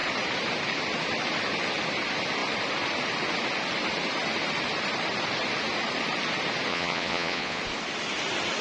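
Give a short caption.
Heavy rain pouring steadily.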